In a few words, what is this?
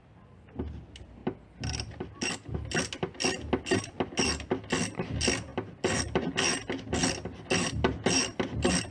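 ratchet wrench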